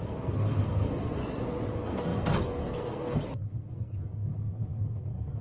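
Festungsbahn funicular railway car running with a steady low rumble. A short high beep sounds at the start, and a sharp knock comes about two seconds in.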